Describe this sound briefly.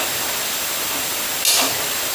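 AEG Öko-Lavamat 86760 front-loading washing machine tumbling laundry in its wash cycle: a faint steady hiss with sharp clicks from the load knocking in the stainless drum.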